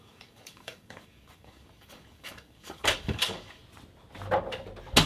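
Scattered knocks and clatters, like things being handled or set down, with a louder cluster about three seconds in and another near the end.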